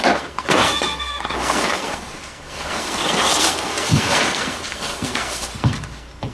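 Plastic handling noise from an inflatable vinyl doll being pulled and squeezed: rustling with short squeaks of the plastic rubbing, and a few light knocks.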